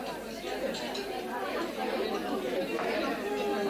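Many young people's voices chattering at once over a meal, with a few light clinks of cutlery.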